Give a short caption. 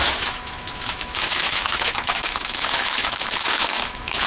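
Sweet packaging crinkling and rustling as it is handled.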